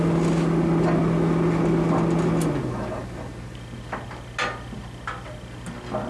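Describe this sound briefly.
Fan motor of a vintage Grants 1500-watt fan-forced heater running with a steady hum.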